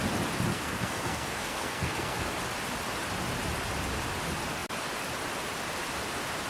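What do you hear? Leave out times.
Steady rain falling throughout.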